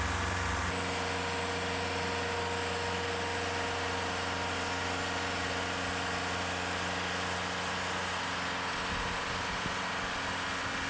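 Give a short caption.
TimberKing 2520 portable bandsaw mill running steadily under load while its band blade cuts through a hardwood log.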